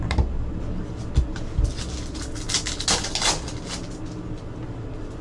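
Foil wrapper of a trading-card pack crinkling and tearing open, loudest in a cluster of crackly rustles a little past the middle. Soft clicks and slides of cardboard cards being handled come before and after it.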